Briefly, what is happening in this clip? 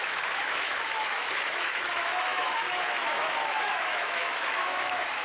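Studio audience applauding steadily, with scattered voices calling out over the clapping.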